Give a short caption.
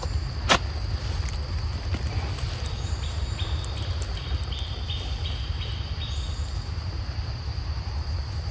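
Outdoor insect chorus: a steady high-pitched drone.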